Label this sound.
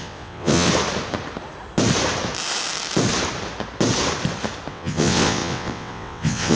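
fireworks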